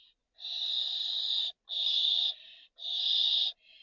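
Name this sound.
owl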